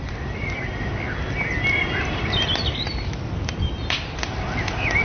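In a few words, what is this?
birds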